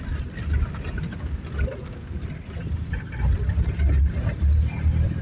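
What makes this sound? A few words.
wind noise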